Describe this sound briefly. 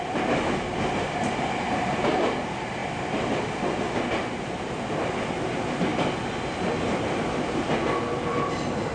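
JR 313 series electric train running, heard from its cab: a steady rolling rumble with wheels clicking over rail joints and some wheel squeal on the curves.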